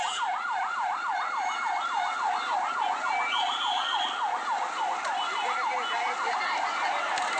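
Emergency vehicle siren in fast yelp mode, its pitch sweeping up and down about four to five times a second. It dies away near the end.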